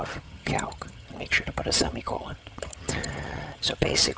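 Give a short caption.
Whispered speech, with scattered light keyboard clicks as a line of code is typed.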